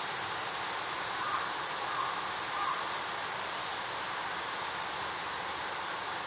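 Steady outdoor background hiss with no distinct event, a few faint brief sounds rising slightly above it about one and a half and two and a half seconds in.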